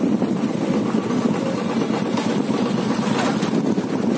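Steady rumble of a small vehicle's engine, heard from on board while riding along a street.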